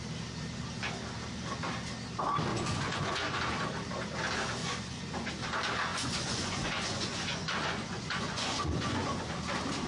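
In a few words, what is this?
pin cleaning machine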